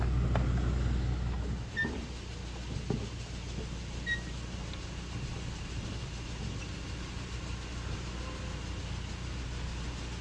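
Low, steady machine hum that drops away sharply about one and a half seconds in, with a couple of short knocks, then a quieter steady hum.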